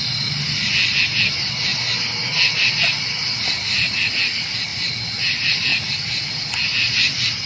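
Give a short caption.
Crickets and other night insects chirping in a steady chorus.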